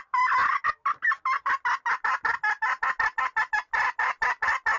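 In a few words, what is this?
junglefowl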